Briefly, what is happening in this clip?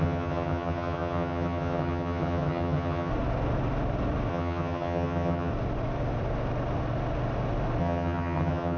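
Motorcycle engine running at a steady cruising speed with wind and road noise.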